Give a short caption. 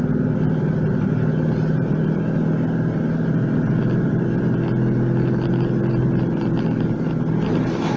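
Four-wheel drive's engine pulling along a muddy dirt track.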